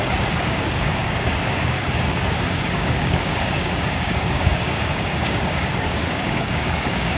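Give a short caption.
Steady rush of water at the quarry's edge, an even hiss with no distinct events.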